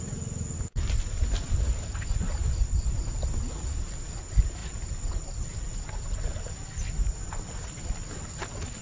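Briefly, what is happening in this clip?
Steady high-pitched insect chorus.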